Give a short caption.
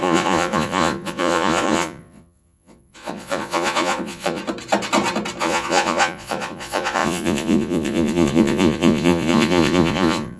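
Hand file rasping back and forth around the edge of a freshly cut hole-saw hole in sheet metal, in rapid strokes with a few brief pauses. The file is deburring the sharp cut edge so it won't chafe the hose passing through it.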